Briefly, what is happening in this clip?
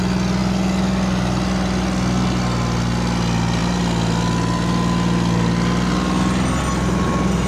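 John Deere 5050D tractor's three-cylinder diesel engine running steadily under load as it pulls a fully loaded trolley through sand, getting louder as it comes near.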